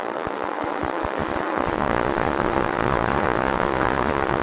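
Rushing airflow picked up by a camera mounted on an electric foam RC plane in flight, with the motor and propeller running underneath as a faint steady tone.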